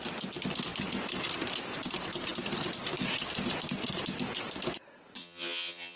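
Rapid clicking of typing on a computer keyboard, stopping suddenly about four and a half seconds in.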